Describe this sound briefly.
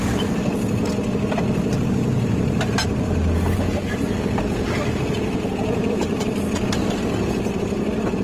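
Steady drone of a tyre-shop machine's electric motor.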